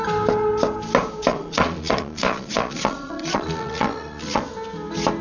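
Chinese cleaver slicing an onion on a wooden cutting board: the blade knocks on the board in a steady rhythm, about three strokes a second.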